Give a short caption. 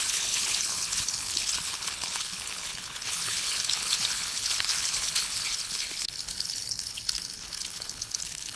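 Food sizzling in a hot pan, with scattered pops and spitting.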